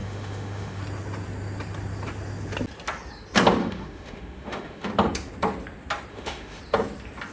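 A steady low hum, then a string of separate knocks, taps and scuffs of hands and a cloth working on a small tractor's metal bodywork and tyre, the loudest a sharp knock just over a second after the hum stops.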